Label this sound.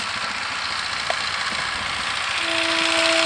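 train horn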